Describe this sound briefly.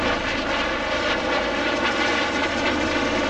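Turbine helicopters flying past: engine whine and rotor noise, the pitch slowly bending up and down as they pass.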